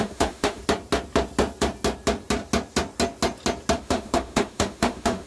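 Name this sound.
metal knocking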